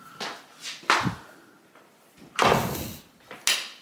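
An interior door being pulled to and shut: a few knocks, the loudest a bang a little past halfway, with another short knock just after.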